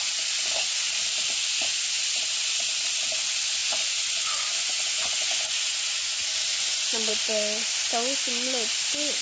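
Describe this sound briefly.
Diced chow chow (chayote) stir-frying in oil in an aluminium kadai: a steady sizzle, with a metal spatula scraping and clicking against the pan as the pieces are stirred.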